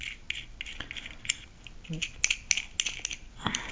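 Small plastic-and-metal clicks and scratches as a modular switch's fixing bolt is worked loose by hand and the switch is lifted off a plastic switch-board faceplate: an irregular run of light ticks, several a second.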